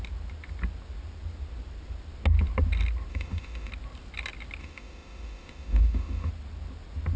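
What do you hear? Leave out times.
Airsoft gun firing.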